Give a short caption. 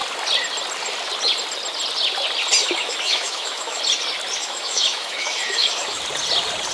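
Forest birds chirping and calling, many short high chirps with a few quick whistled glides and a high, rapid trill that comes and goes, over a soft steady hiss of outdoor ambience.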